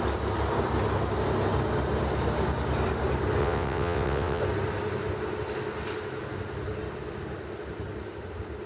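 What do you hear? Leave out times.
Diesel railcars running through a station.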